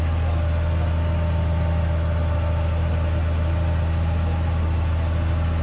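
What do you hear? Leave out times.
Tractor engine running steadily under load while pulling a mouldboard plough through the soil: an even, low drone that does not change.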